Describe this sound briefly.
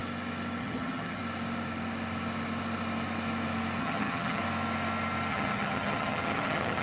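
Massey Ferguson 6480 tractor's six-cylinder diesel engine running steadily under load while pulling a plough, growing steadily louder as the tractor draws near.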